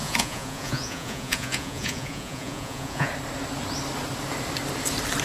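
A swarm of wild honey bees buzzing steadily around their open hanging comb as it is smoked, with a few short clicks and brief high chirps over the hum.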